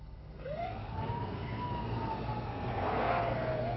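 A siren wailing: its pitch climbs quickly about half a second in, sinks slowly over the next two seconds, then begins to climb again near the end.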